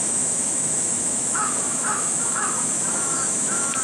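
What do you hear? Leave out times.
A crow cawing in quick runs of short, evenly spaced calls.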